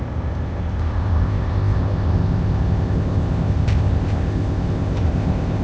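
Scania R730's 16.4-litre V8 diesel engine running with a deep, steady rumble that grows louder about a second in.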